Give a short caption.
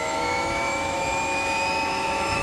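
Helicopter's auxiliary power unit (APU) starting.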